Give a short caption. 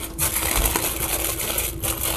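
Aluminium foil crinkling as it is folded and pressed closed around cooked steaks to rest, in several spells with short breaks. A faint steady hum runs underneath.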